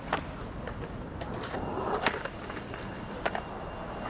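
Skateboard wheels rolling on rough asphalt, broken by several sharp clacks as the board hits the curb and the deck slides along the waxed curb edge in slappy nose slides.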